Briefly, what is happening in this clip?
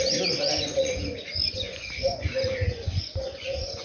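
Many birds chirping and calling at once, high chirps and trills over a low call that repeats again and again.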